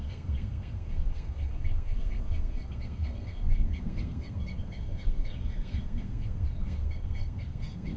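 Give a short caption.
Open-country ambience: birds calling and chirping over a steady low rumble.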